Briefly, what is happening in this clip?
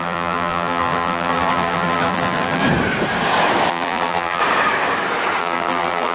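Trains passing through a station.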